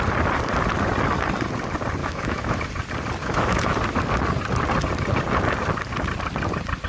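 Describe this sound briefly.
Gusty wind buffeting the microphone and rain falling, with the steady beat of a narrowboat's engine running under way beneath.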